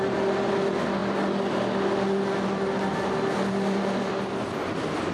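Overhead workshop crane running as it lifts a train car body: a steady hum with a higher tone above it, dropping out briefly a few times, over a steady wash of machinery noise.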